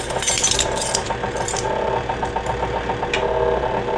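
Electric tilt-head stand mixer running steadily on low speed, its beater working cake batter in a stainless steel bowl, with a steady motor hum. Light metallic clinks and rattles over the first couple of seconds, and one more click later.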